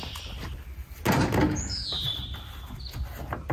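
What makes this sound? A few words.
mower seat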